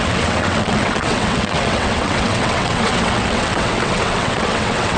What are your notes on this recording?
In the park, Frogs chirping, Rainy Day, Zoom H2n MS+XY